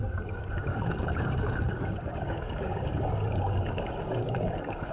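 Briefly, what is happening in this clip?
Diver's breathing underwater: continuous bubbling and rumbling of exhaled gas.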